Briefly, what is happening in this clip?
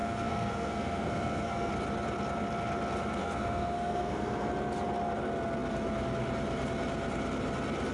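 DQ class diesel-electric locomotive running while hauling a loaded ore train, heard from the front of the locomotive.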